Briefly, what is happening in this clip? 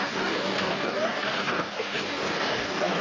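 Truck-mounted crane at work unloading pipes: an engine running under a steady rush of noise, with a few sharp clanks.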